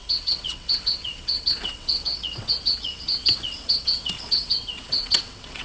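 Small songbird chirping faintly: short high double chirps, each followed by a lower dipping note, repeating about twice a second and stopping shortly before the end.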